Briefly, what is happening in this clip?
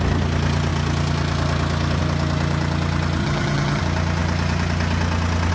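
Slanzi DVA 1550 three-cylinder air-cooled diesel engine in a Staub GM440 tractor idling steadily, freshly rebuilt with new big-end bearings, rings, honed cylinders and a full gasket set.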